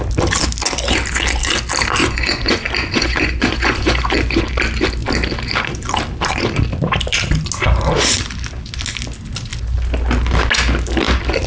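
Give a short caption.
Close-miked biting and chewing of sweet-and-spicy sauced (yangnyeom) fried chicken drumsticks, the crisp batter crunching over and over with each bite and chew.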